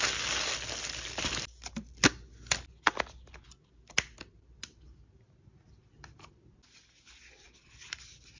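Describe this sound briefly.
Unboxing handling noises: packaging rustling and tearing in three stretches.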